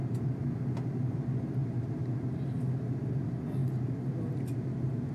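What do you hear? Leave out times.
Steady airliner cabin noise heard from a window seat over the wing: the constant drone of the jet engines and airflow, with a strong low hum.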